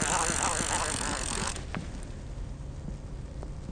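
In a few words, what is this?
fishing reel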